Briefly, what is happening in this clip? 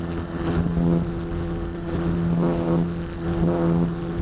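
Electric motor and propeller of a Parkzone Radian model glider, heard from an onboard camera, running with a steady hum and wind rushing over the airframe.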